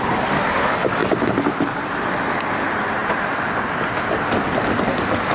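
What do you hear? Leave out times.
Road traffic passing on a busy street: a steady rush of car tyres and engines that swells a few times as vehicles go by.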